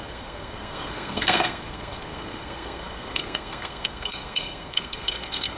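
A brief scrape about a second in, then a quick run of small metallic clicks and clinks, the sharpest in the middle of the run, as a carbide scraper blade is seated in the steel head of a push scraper.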